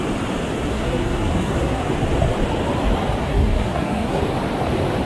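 Waterfall rushing steadily, a constant full roar of falling water.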